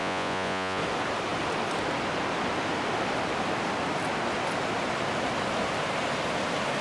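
Fast-moving river water rushing over rapids, a steady, even rush.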